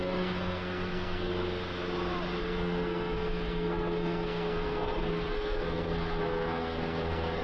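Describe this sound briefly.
GWR 94xx pannier tank steam locomotive 9466 working a train at a distance.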